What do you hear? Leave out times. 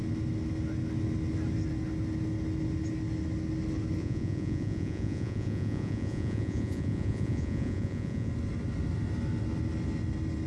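Boeing 737-800 jet engines and airflow heard from inside the cabin during the climb after takeoff: a steady loud rumble with a steady hum and a fainter high whine on top.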